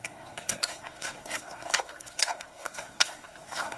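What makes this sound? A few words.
spoon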